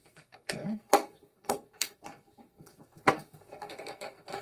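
Irregular sharp clicks and taps of a 2 mm hex driver working out the four metal machine screws that hold the landing-gear plate on an RC plane's fuselage.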